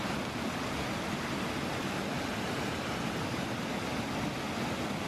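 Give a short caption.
White water rushing steadily over a low concrete weir, a loud even wash of water noise.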